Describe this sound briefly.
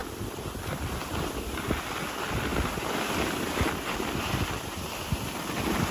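Steady rushing of wind over the microphone, mixed with the hiss of cross-country skis gliding on groomed snow.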